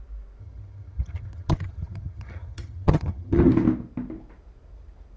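Handling noise at a computer desk: two sharp knocks and a few fainter ticks, with a short rustle about three and a half seconds in.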